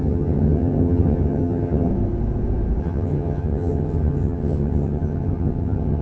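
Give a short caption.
Scania DC12 12-litre straight-six diesel of a 2006 Scania K124IB coach pulling under way.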